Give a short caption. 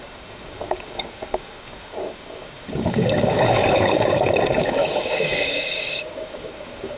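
Steady underwater hiss with a few faint clicks.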